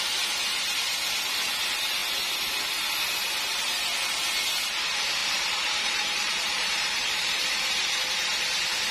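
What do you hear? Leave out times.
Homemade band sawmill running, its blade cutting lengthwise through a teak log.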